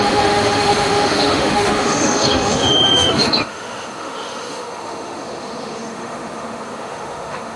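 Canadian Pacific freight train rolling past, a steady noise with a held whine over it and a few birds chirping. It cuts off abruptly about three seconds in, leaving faint outdoor ambience with occasional bird chirps.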